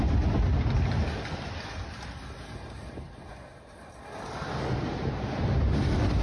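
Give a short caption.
Freight cars rolling past.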